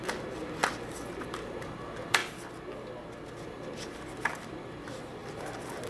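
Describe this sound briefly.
Cut strips of printed graphic sheet being gathered by hand off a conveyor belt: the sheets rustle and flap, with a few sharp snaps.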